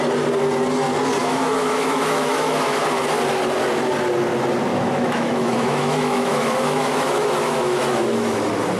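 Several sport modified dirt-track race cars running laps together, their engines overlapping in a steady drone with small rises and falls in pitch.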